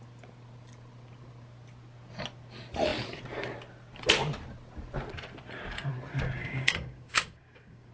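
Handling noise: a run of sharp clicks and clacks mixed with rustling, starting about two seconds in, over a low steady hum.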